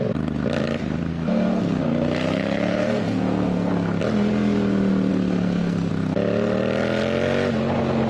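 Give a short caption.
Yamaha MT-07's parallel-twin engine with a loud exhaust, its note rising and dropping several times as the bike accelerates through the gears, with a few short pops and clicks along the way.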